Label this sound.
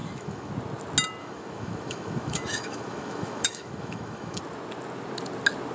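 spoon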